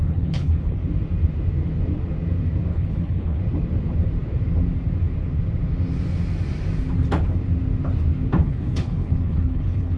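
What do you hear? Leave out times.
Steady low rumble of a VIRM double-deck electric train heard inside the driver's cab.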